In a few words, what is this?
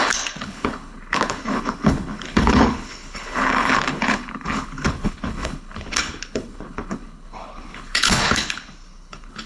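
staple gun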